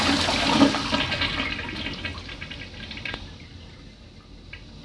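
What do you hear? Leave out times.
1991 Crane Plumbing toilet flushing on its flush valve.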